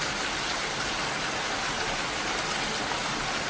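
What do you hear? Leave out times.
Steady rain falling, an even hiss with no separate drops standing out.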